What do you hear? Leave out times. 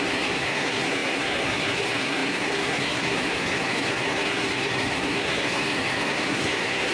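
Steady rain falling on leafy undergrowth, an even hiss of drops.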